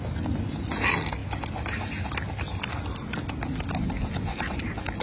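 Golden snub-nosed monkey chewing orange segments: a run of small wet mouth clicks and smacks, with a brief louder rustle about half a second in.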